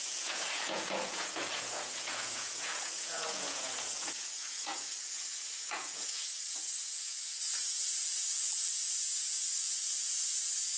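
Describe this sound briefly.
Small cowrie-shaped dough pieces (kaudi) deep-frying in a pot of hot oil: a steady sizzle.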